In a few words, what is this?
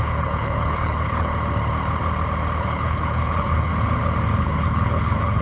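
motorcycle engine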